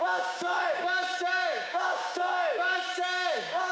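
A group of voices shouting a rhythmic chant in unison, about two calls a second, each call held and then falling away in pitch: yosakoi dancers' kakegoe shouts.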